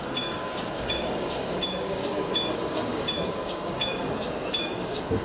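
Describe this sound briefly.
A model level-crossing warning bell ringing steadily.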